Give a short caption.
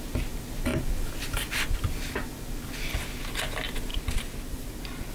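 Small irregular clicks and scrapes of LED leads being pushed into a plastic solderless breadboard and handled.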